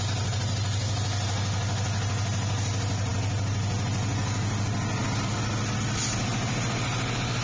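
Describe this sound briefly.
WDP4D diesel locomotive's EMD two-stroke V16 engine running with a strong steady low hum as it pulls the train away past the platform, over a constant hiss of heavy rain.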